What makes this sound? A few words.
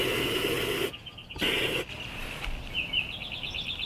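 garden hose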